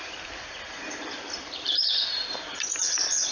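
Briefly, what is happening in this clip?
Wild woodland birds singing, many short high chirps and trills repeating.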